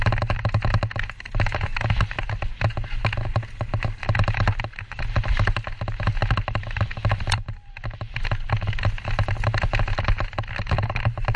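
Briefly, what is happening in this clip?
Trek Slash 29er mountain bike rattling and clattering continuously over a rough dry dirt trail at speed, a dense stream of clicks and knocks from tyres, chain and frame, with steady wind rumble on the camera's microphone.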